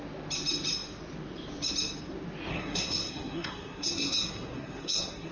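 Small conure (yellow-sided green-cheeked conure) squawking: five short, harsh calls, about one a second.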